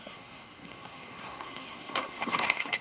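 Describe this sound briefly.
Small clicks, taps and light rustling from craft supplies being handled on a work surface.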